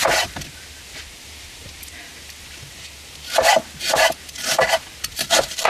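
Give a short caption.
Kitchen knife chopping fruit on a wooden cutting board.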